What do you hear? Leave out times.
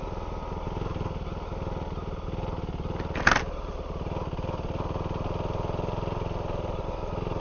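KTM 390 Duke's single-cylinder engine running steadily as the motorcycle is ridden.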